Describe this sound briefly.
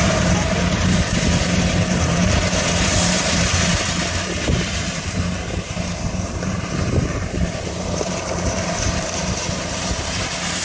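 Rice combine harvester running as it cuts, a steady low engine drone that fades gradually as the machine moves away.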